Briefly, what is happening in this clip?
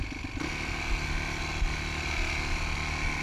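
Dirt bike engine running under varying throttle on a rocky trail.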